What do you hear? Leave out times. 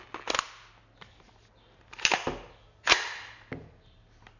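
Action of a Taurus T4 AR-pattern carbine in .300 Blackout being cycled by hand.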